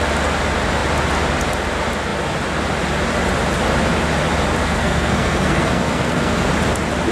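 Transport for Wales passenger train running past along a platform: a steady rumble of wheels on rails with a low, even hum underneath, the noise never breaking. Rain falls on the wet platform.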